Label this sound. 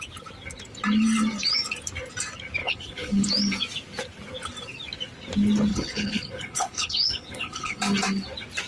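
chicken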